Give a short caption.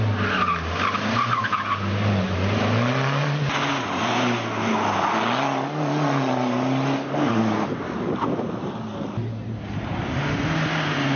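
Škoda Fabia rally car's engine revving hard through corners, its pitch climbing and dropping again and again, with tyre and gravel noise over it.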